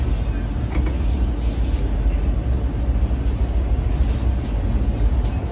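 Moscow Central Circle electric commuter train running between stations: a steady low rumble inside the carriage.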